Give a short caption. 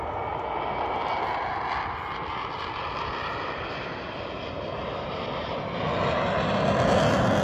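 Jet aircraft flying past overhead, a loud, continuous rush and rumble that swells and fades, its pitch sweeping slowly as it passes. Wind is buffeting the microphone.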